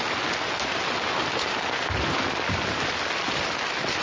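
Steady rain falling, with a few sharp drop ticks and a soft low thump about two seconds in.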